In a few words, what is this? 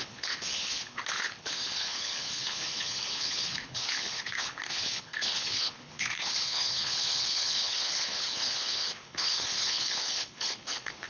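spray can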